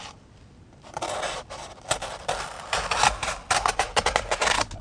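SOG Flash FL folding knife's 8Cr13MoV plain-edge blade slicing through cardboard: a brief scrape at the start, then a longer run of rasping, crackling strokes as the blade works through the board with a little resistance.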